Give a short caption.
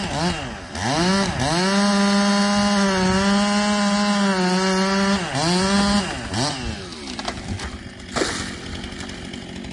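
Stihl two-stroke chainsaw making a felling cut through an ash trunk. It runs at full throttle in several bursts.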